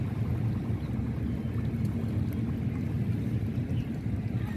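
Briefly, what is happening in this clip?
Steady low rumbling noise with a faint hum in it.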